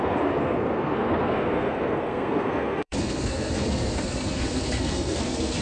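Steady, loud roar of the erupting Cumbre Vieja volcano on La Palma. It drops out for an instant about three seconds in and resumes.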